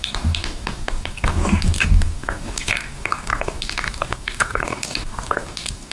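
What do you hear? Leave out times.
Fine-mist spray bottle of micellar water pumped over and over close to the microphone.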